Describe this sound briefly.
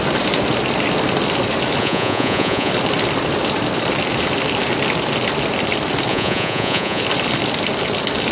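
Steady rain falling, a dense, even patter of countless drops.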